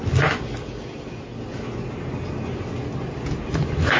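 Kitchen knife cutting through a broccoli stalk on a plastic cutting board: one sharp crunch about half a second in, then a few small cutting sounds near the end.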